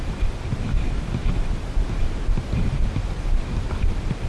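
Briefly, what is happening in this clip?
Footsteps and trekking-pole strikes on a dry, leaf-covered dirt trail, heard as irregular low thumps with rustling and some wind rumble on the camera microphone.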